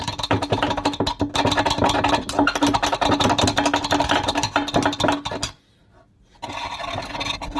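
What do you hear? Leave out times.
Cleaning the grimy fuel tank and carburettor body of a Briggs & Stratton push-to-prime carb. First come a few short bursts of steady hiss.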